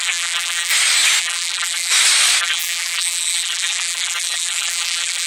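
Dense, steady chatter of a huge flock of birds in the trees: many overlapping calls blend into a continuous hissing din, flecked with short high chirps.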